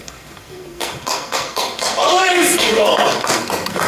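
A quiet first second, then a run of sharp, irregular clicks, with loud voices from the stage joining about two seconds in.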